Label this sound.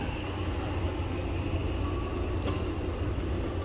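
subway train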